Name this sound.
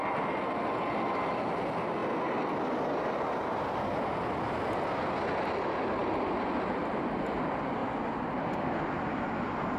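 jet airliner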